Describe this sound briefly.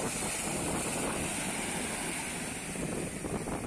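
Surf breaking and washing up a sandy beach, heavily overlaid by wind buffeting the phone's microphone.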